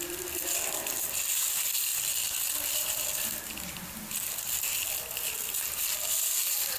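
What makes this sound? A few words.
plastic bag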